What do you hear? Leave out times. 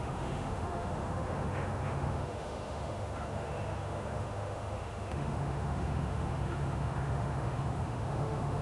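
Wild turkey gobbling in the distance, with small songbird chirps, over a steady low rumble.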